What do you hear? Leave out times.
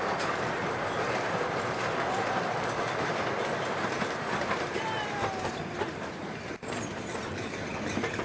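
Steady, loud rumble and clatter of an open-sided passenger train car running along its track, heard from aboard.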